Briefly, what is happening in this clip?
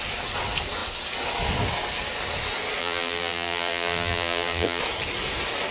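Garden hose spraying a jet of water onto artificial turf: a steady hiss throughout.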